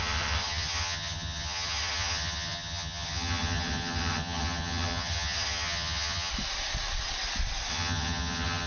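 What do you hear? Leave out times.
Compact trim router running steadily, its bit cutting into an end-grain hardwood cutting board, with the motor's whine shifting a little as the cut loads it.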